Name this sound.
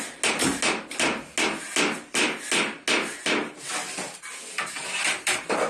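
hammer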